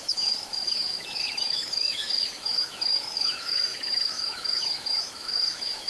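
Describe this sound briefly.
Bushveld ambience: an insect's high trill, steady and fast-pulsing.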